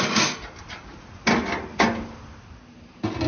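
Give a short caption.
Metal clanks and scraping on the steel top of a homemade wood stove as its lids and rings are handled with tongs and a large aluminium pot is set down on it.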